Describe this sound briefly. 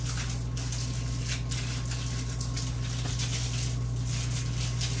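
Kitchen room tone: a steady low electrical hum.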